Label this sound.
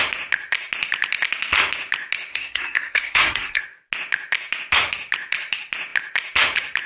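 clicking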